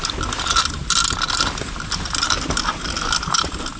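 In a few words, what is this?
fishing reel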